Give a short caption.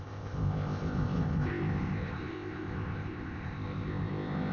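Kubota M6040 SU tractor's diesel engine working steadily while it pulls a rotary tiller through paddy mud, its pitch rising and falling several times.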